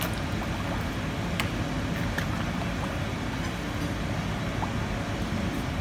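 A crowd of koi thrashing and gulping at the pond surface: steady watery splashing with a few small sharp splashes.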